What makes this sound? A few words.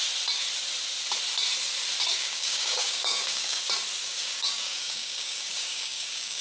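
frying food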